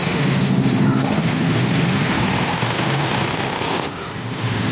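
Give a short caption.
Several demolition derby cars' engines running and revving loudly across the arena.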